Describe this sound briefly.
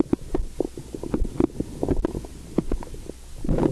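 A person's stomach gurgling and rumbling, heard close up through a stethoscope on the belly: digestion sounds after a meal. The gurgles come irregularly.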